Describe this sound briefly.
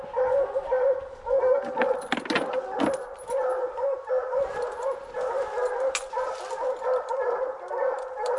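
Several coonhounds baying, their barks overlapping in a steady run without a pause.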